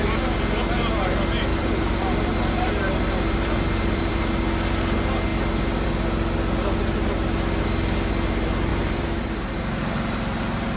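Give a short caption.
Fire engines running at the scene, a steady low engine drone with a humming tone.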